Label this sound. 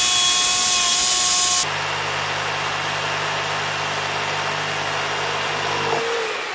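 jigsaw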